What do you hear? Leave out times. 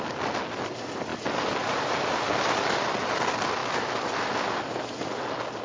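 Train running along the track: a steady rolling rumble with heavy wind buffeting the microphone.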